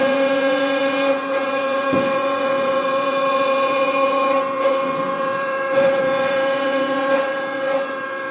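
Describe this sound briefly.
Husqvarna electric demolition robot's motor and hydraulic pump running with a steady pitched hum as it crawls down concrete stairs on its tracks. A few short knocks as it moves.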